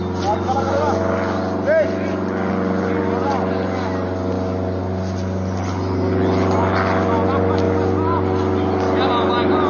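An engine running steadily: a level, droning hum that begins as the sound opens and grows slightly louder in the second half. A few brief calls sound over it.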